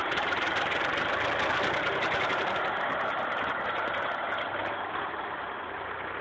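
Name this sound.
tractor engine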